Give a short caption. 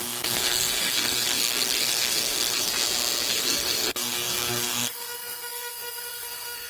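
AC TIG welding arc on aluminum.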